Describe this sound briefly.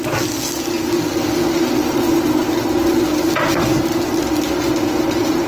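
Metal kitchen tongs placing chilli-sauce chicken onto a tortilla wrap.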